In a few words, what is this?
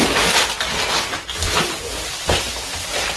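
wrapping paper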